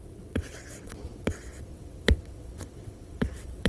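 A stylus tapping and sliding on an iPad's glass screen as numbers are handwritten: about six sharp taps, with faint scratching between them.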